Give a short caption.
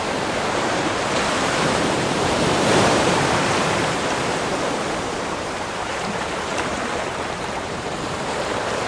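Ocean surf: waves washing in and breaking.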